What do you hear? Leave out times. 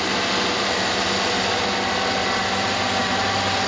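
Massey Ferguson 7618's six-cylinder diesel engine running steadily under load as the tractor pulls a five-furrow reversible plough, its pitch drifting slightly up and down.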